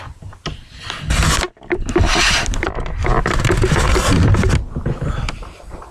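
Loud rustling, scraping and knocking right against a microphone as the recording device is handled and carried, with many sharp clicks scattered through the rustle.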